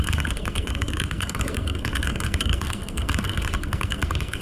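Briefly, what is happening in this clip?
Continuous typing on an O-ring-mounted KBDfans Tofu mechanical keyboard with a carbon fiber plate, stock unlubed Gateron Ink switches and EnjoyPBT keycaps, its case dampened inside with Sorbothane. The keystrokes run together in a steady stream, broken by a few short pauses.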